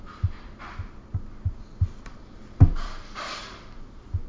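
Soft, low thuds repeating about three times a second, with one sharper knock about three seconds in, followed by a short breathy hiss.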